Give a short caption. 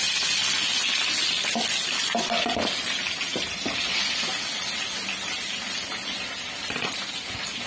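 Marinated chicken pieces sizzling in shallow oil in a frying pan, the sizzle slowly fading.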